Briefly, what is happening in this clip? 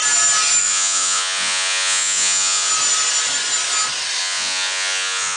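Small angle grinder running a 120-grit Monolith flexible polishing pad along a tile's cut edge: a steady high whine over gritty grinding.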